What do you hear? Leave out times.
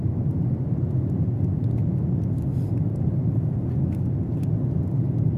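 Steady low rush of airliner cabin noise, the engines and airflow heard inside the passenger cabin, with a few faint clicks of small handling noises over it.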